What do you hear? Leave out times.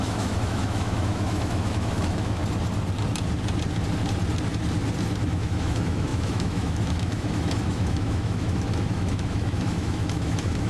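TU7 narrow-gauge diesel locomotive's V12 diesel engine running steadily under way, heard from inside the cab.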